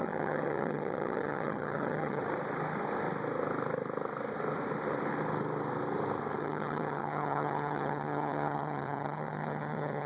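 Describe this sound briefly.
Air ambulance helicopter's rotor and turbine noise, steady and loud.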